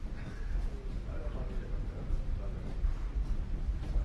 close to rain gutter, Nanzenji, Kyoto - raindrops on dry rock garden and kawara
Kyoto Prefecture, Japan, November 2014